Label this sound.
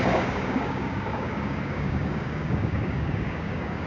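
train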